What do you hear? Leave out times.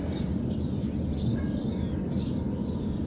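Small birds chirping continually, many short high chirps, over a steady low background noise.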